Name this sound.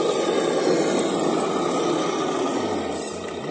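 RC crawler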